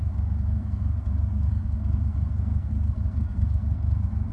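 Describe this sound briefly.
Piston engine of a small high-wing airplane running at low taxi power, a steady drone heard from inside the cabin.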